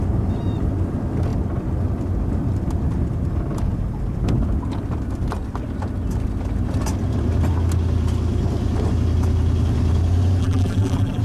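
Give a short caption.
Class C motorhome driving on a paved road, heard from inside the cab: a steady engine and road drone.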